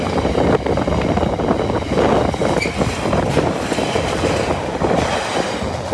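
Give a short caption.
Container flat wagons of a freight train rolling past close by over a level crossing: a loud, steady rumble of wheels on rails with repeated irregular knocks as the wheels pass.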